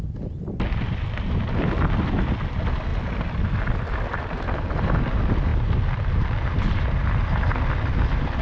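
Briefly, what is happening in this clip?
Bicycle tyres rolling over a gravel road, heard as a steady crunching rumble with scattered knocks, under heavy wind buffeting on the microphone.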